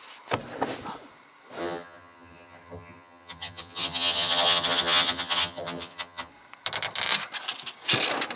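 Protective plastic film being peeled off a dash cam mirror: a crackling, crinkling rip lasting about three seconds from about three and a half seconds in, then two shorter crackles near the end.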